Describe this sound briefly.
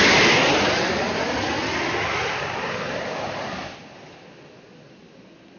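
Jet kart's gas turbine engine.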